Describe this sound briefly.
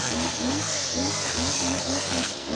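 Villager BC1900X two-stroke petrol brushcutter running with its nylon-line head cutting grass, the engine speed rising and falling again and again.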